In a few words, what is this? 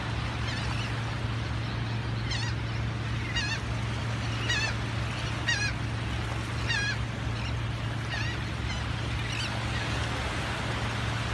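seabird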